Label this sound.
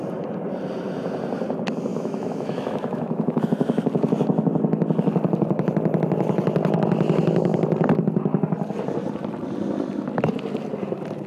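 helicopter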